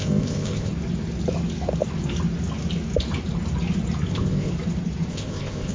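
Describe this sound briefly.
Water running in a steady trickle, with scattered small drips and splashes, over a low steady hum.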